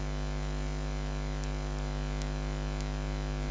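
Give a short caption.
Steady electrical mains hum with a buzz of evenly spaced overtones.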